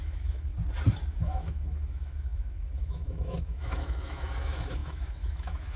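Fabric pieces and fusible interfacing being handled and laid out on an ironing surface: soft rustling and scraping with a few light taps, over a steady low hum.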